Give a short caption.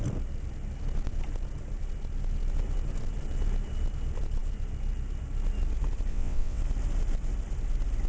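A vehicle's engine idling, heard from inside the cab: a steady low hum under an even rushing noise.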